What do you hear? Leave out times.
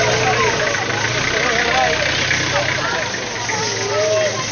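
Miniature live-steam locomotive hissing steam as it pulls away with a full load of passengers, its wheels slipping badly.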